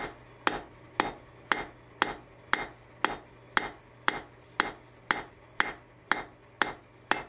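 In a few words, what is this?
hammer on anvil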